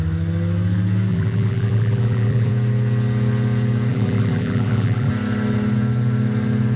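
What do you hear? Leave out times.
Rotax 582 two-stroke twin engine and three-blade propeller of a Spectrum Beaver ultralight at takeoff power.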